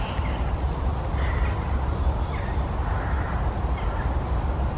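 Outdoor ambience: a low steady rumble with a few faint, short bird calls scattered through.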